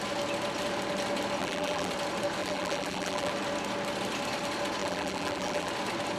Saint-Sulpice-sur-Risle, France - Manufacture Bohin 3
Son d'une machine à la manufacture Bohin
5 March 2014